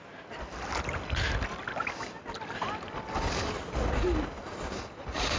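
Wind gusting on the microphone over the rush of sea water among shore rocks, with faint voices in the background. The gusts come in surges about a second in, around three and a half seconds in, and near the end.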